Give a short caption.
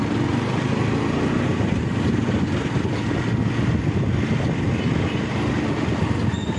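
Steady engine and road noise of a moving vehicle, heard from on board as it drives along.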